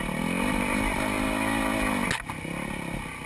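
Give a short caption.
Dirt bike engine running on a rough wooded trail.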